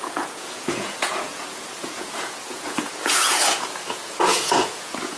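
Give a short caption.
Cardboard packaging of a Blu-ray box set being handled.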